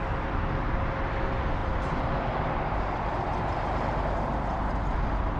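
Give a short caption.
Jet engines of a China Airlines Airbus A320neo-family airliner running at taxi power.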